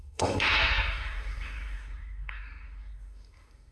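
Two sharp hits close together about half a second in, followed by a hissing rush that fades over about two seconds, with a few fainter knocks after it.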